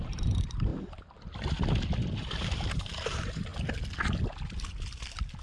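Water splashing and sloshing against shoreline rocks, with wind rumbling on the microphone.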